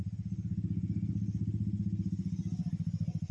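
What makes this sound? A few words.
engine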